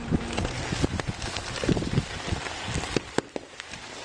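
Molten aluminum poured into a pan of corn syrup, the syrup sizzling and boiling up with many rapid crackling pops where the hot metal hits it. It eases off near the end.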